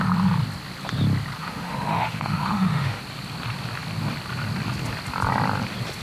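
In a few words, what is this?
bison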